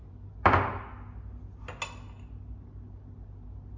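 A small glass bowl is set down on a stone worktop with one loud knock and a brief ring. About a second later there are two quick, sharp clinks of a metal tablespoon against glass as poppy seeds are scooped.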